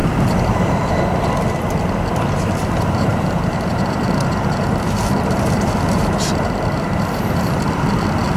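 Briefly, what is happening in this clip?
Steady running noise inside the cabin of an E7 series shinkansen train: a low, even rumble of wheels on rail with a haze of track and air noise, unchanging throughout.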